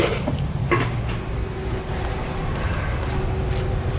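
Low rumble of outdoor street noise, with two short rustles in the first second and a faint steady hum in the second half.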